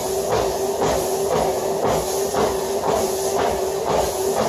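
Treadmill at walking pace: footsteps landing on the moving belt about twice a second, over a steady motor hum.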